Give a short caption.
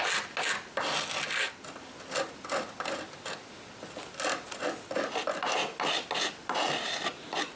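Steel pliers gripping and twisting a stuck wooden dowel stub in its hole, wood scraping and rubbing in clusters of short strokes.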